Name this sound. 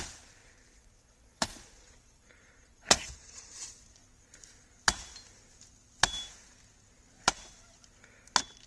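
knocks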